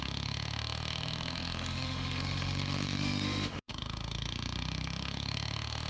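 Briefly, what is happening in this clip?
Dubbed-in motor engine sound: a fast, even chugging run.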